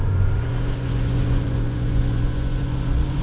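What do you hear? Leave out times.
Motorboat underway at speed: the engine runs with a steady hum, mixed with wind and water rushing past.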